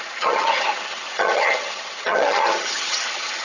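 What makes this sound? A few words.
griddle spatula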